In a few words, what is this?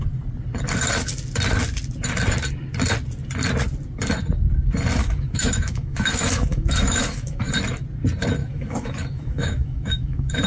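metal clinking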